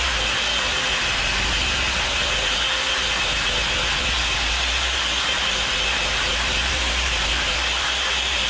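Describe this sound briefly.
Dual-action orbital polisher with a foam pad running on a painted boot lid, cutting and buffing the paint. It starts up with a steady motor whine.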